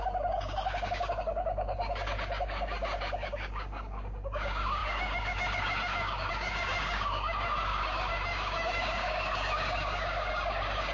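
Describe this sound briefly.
Kookaburras laughing.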